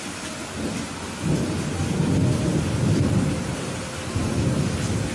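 Steady rain with a roll of thunder that swells about a second in, peaks in the middle and fades away near the end.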